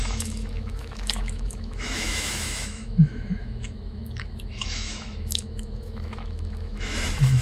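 Close-miked wet mouth sounds, sucking and clicking lip smacks, performed as a vampire biting and drinking blood from a neck. Heavy breaths are drawn about every two and a half seconds, with a brief low hum about three seconds in.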